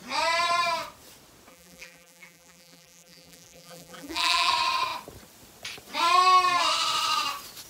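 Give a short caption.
Lambs bleating.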